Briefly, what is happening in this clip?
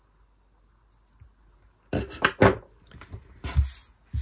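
Handling sounds after a near-silent start.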